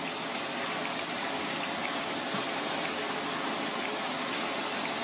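Hot oil bubbling and sizzling in a deep-frying pan after battered fish pieces come out, a steady hiss with a few small pops.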